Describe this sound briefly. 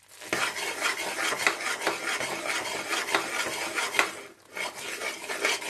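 Metal spatula stirring and scraping thick, bubbling ghee Mysore pak (gram flour cooked in sugar syrup and ghee) in an aluminium pan, the mixture at its porous honeycomb stage and ready to set.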